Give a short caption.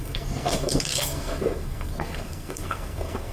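Table eating sounds: a fork clicking and scraping in a plastic takeout bowl of mashed potatoes, with scattered small knocks of food containers.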